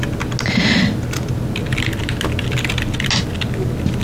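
Typing on a computer keyboard: irregular light key clicks, with one sharper click about half a second in.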